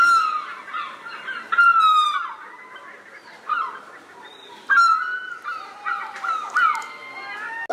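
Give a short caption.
A flock of birds calling, many calls overlapping and bending up and down in pitch, a few of them rasping.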